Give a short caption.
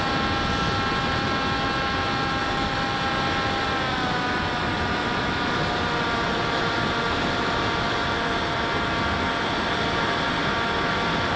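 Model airplane's motor and propeller heard from the onboard camera, a steady high whine with wind rushing over the microphone.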